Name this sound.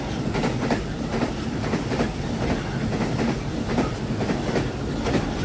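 freight train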